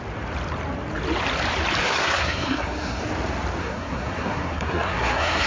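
Waves washing in: a rushing sound that fades in and swells twice, about two seconds in and again near the end, over a low steady hum.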